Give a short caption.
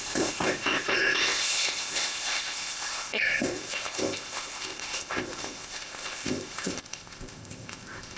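Rice sizzling as it fries in a stainless steel pot, stirred with a stainless steel spatula that scrapes and clicks against the pot, with a few sharp ringing scrapes.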